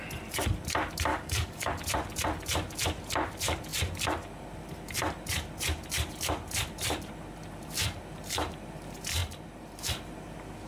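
Kitchen knife slicing green onion (negi) on a white plastic cutting board: a run of quick, even cuts about four a second, a second run after a short pause, then a few slower single cuts near the end.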